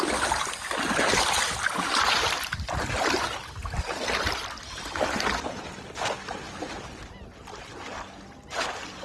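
Water sloshing and splashing around a person's legs as he wades knee-deep through shallow water, a stride about every second, growing fainter near the end.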